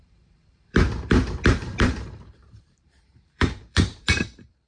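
A steel hammer strikes the end of a Versamatic drill speed reducer's housing, which sits on a brake rotor. There are seven sharp metal-on-metal blows: a run of four, about three a second, a short pause, then three more. The blows are driving the pressed-in planetary ring gear out of the cast aluminum housing.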